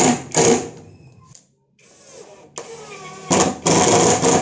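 Cordless power driver running in short bursts, driving screws into the cabinet's 18 mm blockboard side panel: three bursts in the first second, a pause, then two more about three and a half seconds in.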